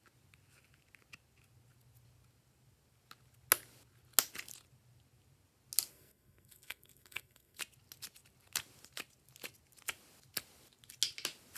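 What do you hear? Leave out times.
Thick rainbow slime being peeled from its plastic container, stretched and squeezed by hand: irregular sticky clicks and pops.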